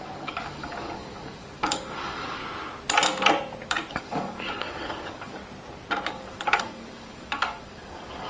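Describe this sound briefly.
A run of light clicks and knocks.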